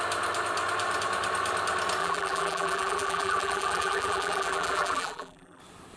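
Singer 766 sewing machine running at a steady speed, stitching a short zigzag, with an even rapid rhythm of needle strokes; it stops about a second before the end.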